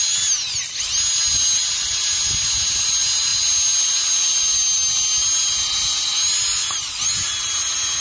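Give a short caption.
Cordless drill spinning a wire wheel brush against the rusty flywheel of a 5 HP Briggs & Stratton engine, scrubbing the rust off.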